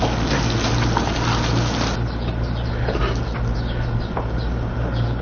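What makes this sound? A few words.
knife chopping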